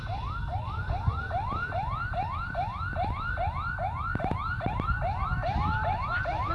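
Emergency vehicle siren sounding a fast yelp, about three rising sweeps a second. A couple of sharp cracks come about four and a half seconds in.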